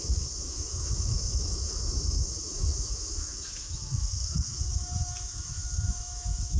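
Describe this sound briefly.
Steady high-pitched chorus of forest insects, with a low rumble on the microphone and a few faint clicks.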